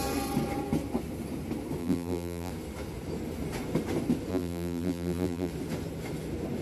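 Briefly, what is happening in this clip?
KA Lodaya passenger coaches running through at speed on the adjacent track at close range: a steady rumble with wheels clattering over the rail.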